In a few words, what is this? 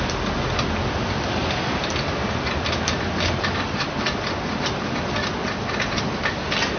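handling parts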